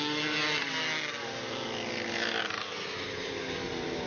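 Several vintage flat-track racing motorcycles running at race speed, their engine notes overlapping and falling slowly in pitch across the few seconds.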